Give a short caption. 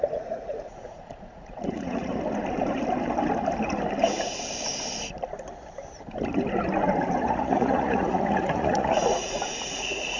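Scuba diver breathing through a regulator underwater: several short hissing inhales alternate with long bubbling exhales.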